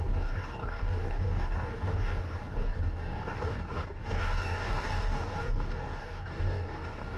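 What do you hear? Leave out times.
Kawasaki motorcycle engine running under way along a road, heard from a helmet-mounted microphone, with heavy, uneven wind rumble over it.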